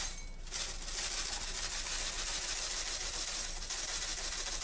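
Coarse kosher sea salt pouring from its cardboard box into a metal measuring spoon: a dense hiss of many tiny grain ticks. It starts just under a second in, runs about three seconds, breaks off briefly, then pours again for about a second.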